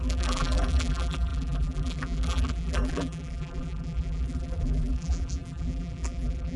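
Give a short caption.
Small metal pump parts and hand tools being handled on a workbench: scattered sharp clicks and knocks.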